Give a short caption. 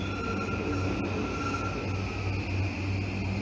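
A Toei 5500-series electric train pulls into the platform and brakes.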